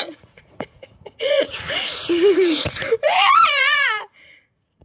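Children laughing and shrieking, with a high, wavering squeal about three seconds in.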